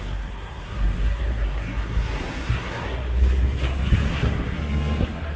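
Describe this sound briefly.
Tuk-tuk on the move: engine and road noise as a steady low rumble, swelling and easing a few times.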